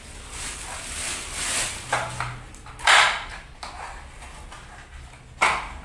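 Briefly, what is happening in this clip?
Clear plastic packaging bag rustling and crinkling as a vacuum cleaner's floor brush is unwrapped and handled, with a few sharp rustles or knocks.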